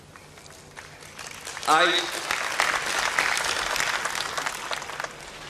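Large audience applauding, starting about a second in and holding steady until it eases off near the end.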